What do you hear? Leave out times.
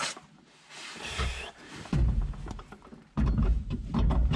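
Hands working a differential carrier into a rear axle housing: shuffling and scraping.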